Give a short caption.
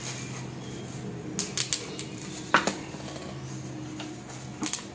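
A handful of light, scattered clicks and taps from a small hand tool working the bolts of a chair being assembled.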